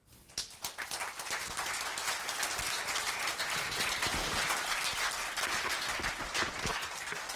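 Audience applauding: a dense, steady patter of many hands clapping that starts about half a second in and thins out near the end.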